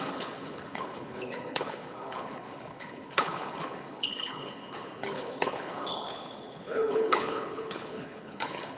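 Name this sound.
badminton racket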